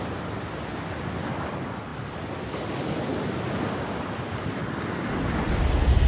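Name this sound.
ocean waves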